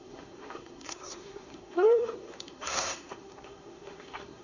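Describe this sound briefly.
Close-up eating sounds: glass noodles (japchae) slurped and chewed, with many small wet mouth clicks.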